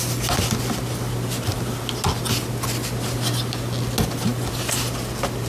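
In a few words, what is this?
action figure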